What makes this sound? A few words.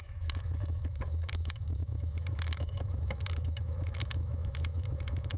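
wind noise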